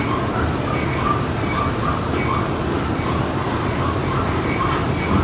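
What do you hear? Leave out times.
R46 subway train running between stations with a steady rumble and rattle.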